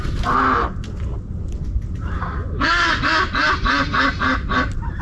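A black farmyard bird close to the microphone calling: one call about half a second in, then a fast run of about nine loud notes, roughly four a second, starting about three seconds in.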